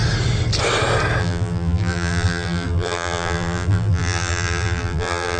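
A man's heavy breathing close to the microphone: three loud breaths about two seconds apart, over a low steady hum.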